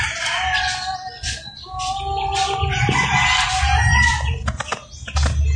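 A rooster crowing, fairly faint, in long drawn-out calls, with a few sharp clicks about four and a half seconds in.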